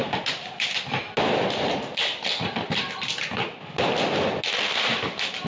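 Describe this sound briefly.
A step dance team beating out a rhythm with stamping feet and slapping hands on concrete: a quick run of sharp hits.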